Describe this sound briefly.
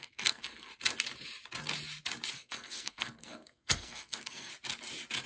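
Scissors cutting through paper: a quick, uneven run of crisp snips as the blades close again and again along a curved line.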